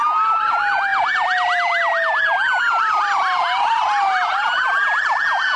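Several police car sirens sounding together. A fast yelp warbles up and down several times a second, over slower wails that rise and fall over a couple of seconds.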